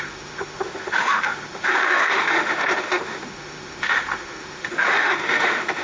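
Ice cubes clattering and rattling, with louder bursts about one and a half and four and a half seconds in amid scattered clicks and knocks, as ice is scooped from a full ice bin.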